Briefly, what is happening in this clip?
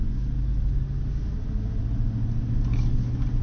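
Car driving at moderate speed, heard inside the cabin: a steady low rumble of engine and tyres.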